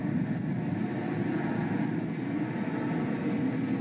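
Steady, even rumble of street traffic noise, without separate events or changes in pitch.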